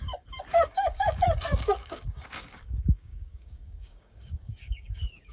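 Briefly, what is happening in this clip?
Wind buffeting the microphone in gusts.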